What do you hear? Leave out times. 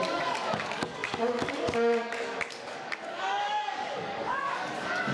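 Spectators at an ice hockey game shouting and calling.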